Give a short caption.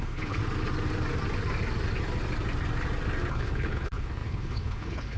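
Pickup trucks driving slowly out past at close range, a steady low engine rumble.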